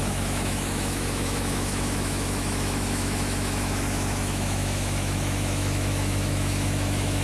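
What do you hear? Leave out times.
Tractor diesel engine running steadily, driving a multi-crop thresher through its PTO shaft, with the thresher running along with it while threshing chickpeas.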